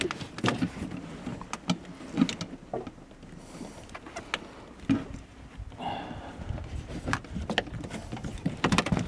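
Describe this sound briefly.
Irregular metallic clicks and knocks of a socket tool being worked onto the serpentine belt tensioner's bolt, with handling noise in between.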